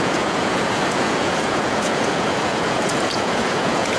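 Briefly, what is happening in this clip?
Steady rush of surf breaking on a beach, with a few faint clicks over it.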